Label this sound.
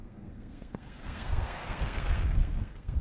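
wind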